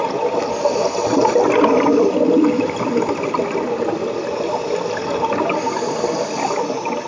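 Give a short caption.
Scuba regulator breathing heard underwater through a camera's waterproof housing.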